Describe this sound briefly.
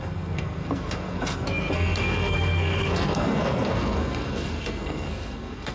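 Car air-conditioning refrigerant charging setup at work.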